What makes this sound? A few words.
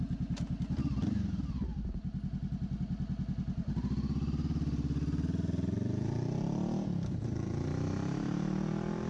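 motorcycle exhaust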